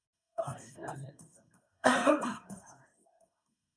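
A person's voice in two short bursts about a second and a half apart, the second louder, each starting suddenly.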